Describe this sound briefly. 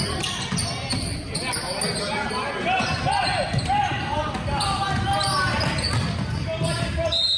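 Basketball bouncing on a hardwood gym floor during a game, with players and spectators talking and calling out in the background, echoing in a large gymnasium.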